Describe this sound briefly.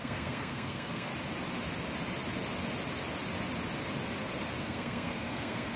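Small waterfall pouring over a stone ledge onto rocks.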